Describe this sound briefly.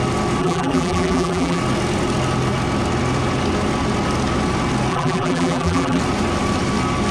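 Kubota M4-071D tractor's four-cylinder diesel engine running steadily under load while driving a Woods BW12 batwing rotary mower, with a thin steady whine over the engine note.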